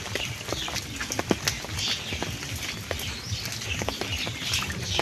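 Scattered raindrops and drips falling into puddles on a flooded path, making irregular pattering taps.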